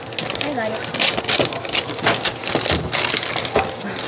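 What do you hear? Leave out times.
Gift wrapping paper and tissue paper crinkling and tearing as hands pull a present open, in a run of irregular sharp crackles.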